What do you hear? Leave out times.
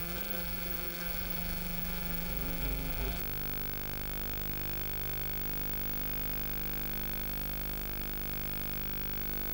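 Steady electrical hum and static from a soundless tape transfer, with no programme audio.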